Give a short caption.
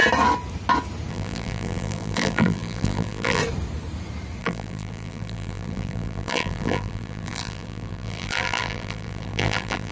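Metal cooking pots and utensils being handled.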